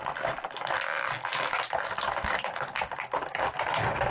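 Thin clear plastic blister tray flexed and pried apart by hand, crackling and clicking rapidly.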